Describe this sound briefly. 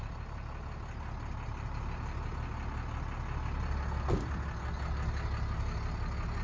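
International DT466 inline-six diesel idling steadily in a 2006 International 4300 box truck.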